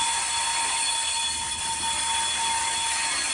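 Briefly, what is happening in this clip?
Bangladesh Railway intercity passenger coaches rolling past on a curve, their wheels squealing against the rails in steady high tones over the running noise of the train.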